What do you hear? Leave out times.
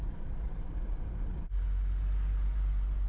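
Wind and road noise inside a moving van or truck cab with the window open: a loud, deep, steady rumble of engine and tyres under a rushing hiss, changing abruptly several times where the clips are cut.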